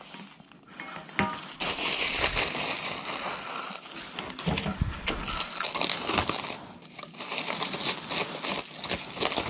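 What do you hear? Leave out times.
Plastic wrapping crinkling as it is handled and pulled off the aluminium frame pieces of a fishing cart, almost without a break.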